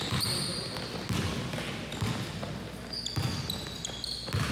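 Basketball dribbled on a hardwood gym floor, a sharp thump about once a second, with a few short sneaker squeaks in the second half.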